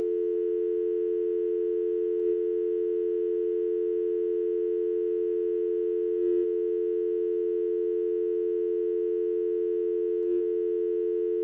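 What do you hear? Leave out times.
Telephone dial tone: a continuous two-note tone of the North American kind, held steady and unbroken.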